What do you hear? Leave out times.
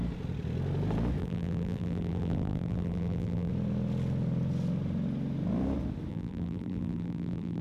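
Suzuki Hayabusa's inline-four engine running as the bike rides in at low speed.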